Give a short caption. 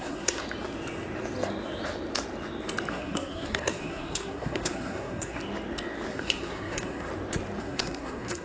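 Close-miked chewing and mouth sounds of someone eating rice and mutton curry with her fingers: a steady run of small clicks and smacks.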